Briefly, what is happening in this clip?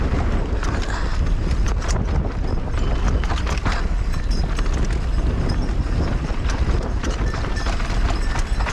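Mountain bike descending a rocky trail, heard from a GoPro on the rider.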